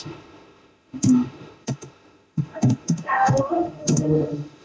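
Computer keyboard being typed on: about a dozen separate key clicks at an uneven pace, with short gaps between them.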